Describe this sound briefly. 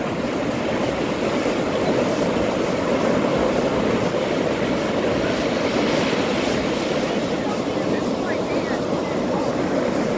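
Ocean surf breaking offshore and washing up the sand: a steady rush that swells and eases as each wave comes in.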